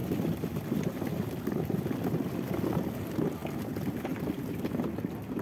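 Water splashing and sloshing, with wind buffeting the microphone.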